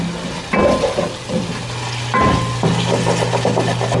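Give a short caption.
Wooden spoon stirring and scraping a thick spiced sauce sizzling in a stainless steel pot, with two sharp knocks of the spoon against the pot, each with a short metallic ring.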